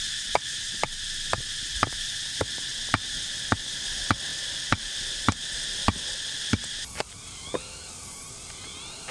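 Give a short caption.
Steady high-pitched drone of forest insects, with sharp clicks and knocks over it.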